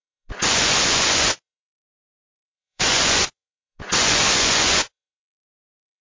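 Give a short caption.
Loud bursts of white-noise static switched on and off in a repeating short-long pattern.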